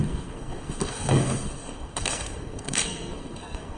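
Guitar hardshell case being handled: two dull knocks as it is set down, then two sharp clicks as its metal latches are snapped open.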